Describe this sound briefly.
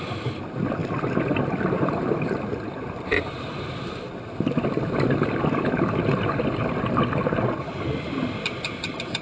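Underwater sound through a camera housing.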